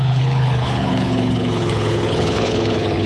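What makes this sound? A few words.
truck engine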